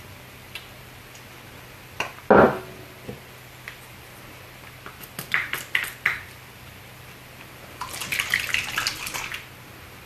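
Makeup products being handled on a table: a single sharp knock about two and a half seconds in, a few light clicks around six seconds, then a brief soft wet squishing sound near the end.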